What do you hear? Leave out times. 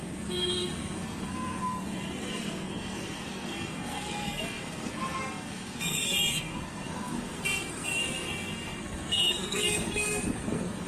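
Busy street traffic with vehicle horns honking in short bursts again and again over steady road noise.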